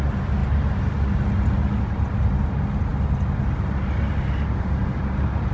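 Steady low rumble of a car's engine and tyres heard inside the cabin while driving through a road tunnel.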